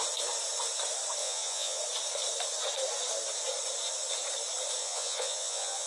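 Steady high-pitched drone of an insect chorus in the forest canopy, with a few faint scattered clicks and snaps.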